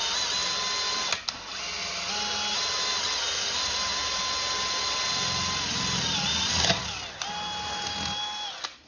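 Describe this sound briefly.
Electric drill running under load as it bores a 7/32-inch tap hole for a 1/4-28 thread into a weld-filled spark plug body.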